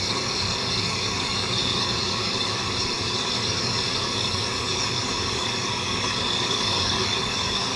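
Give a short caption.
Steady hiss with a faint high whine from dental equipment working at the lip during laser removal of a fibroma.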